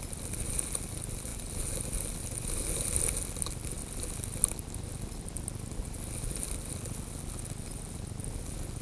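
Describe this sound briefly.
Steady crackling hiss of wind and blowing snow on a camera lying in the snow.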